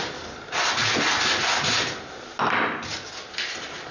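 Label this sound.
sanding block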